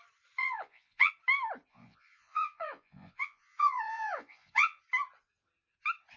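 A Pomeranian "talking": a run of about ten short whining yips and howl-like calls, most sliding down in pitch at the end, with one longer drawn-out call about three and a half seconds in. It is demand vocalising, asking to go outside.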